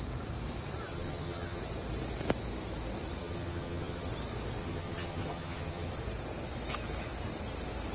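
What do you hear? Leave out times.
Steady high-pitched drone of a summer insect chorus.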